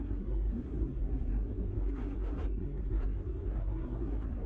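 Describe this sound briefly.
Steady low rumble from a handlebar-mounted action camera on a moving mountain bike: wind buffeting the microphone and tyre and handlebar vibration from the road surface, with a few faint knocks.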